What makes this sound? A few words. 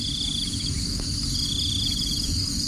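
insects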